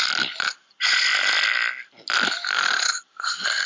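A woman snoring, a string of snores coming about once a second.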